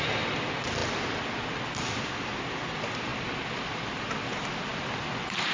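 A volleyball smacked hard once, about five seconds in, the sharp slap ringing out in the echo of a large empty gym. A couple of faint taps come earlier.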